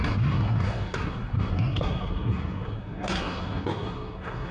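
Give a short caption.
Badminton rackets striking a shuttlecock and players' shoes on a wooden court floor, sharp hits at irregular intervals in a large hall, with voices in the background.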